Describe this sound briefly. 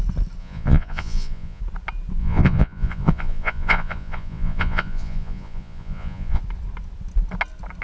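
Via ferrata gear in use: metal carabiners and the lanyard clink and knock against the steel safety cable and the rock as the climber moves. It comes as an irregular string of sharp clicks over a low rumble of handling and rubbing noise on the body-worn camera.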